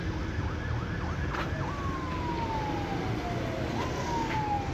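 Siren sounding: a few quick up-and-down yelps, then two long, slowly falling tones, each starting with a sudden jump up in pitch, over low street rumble.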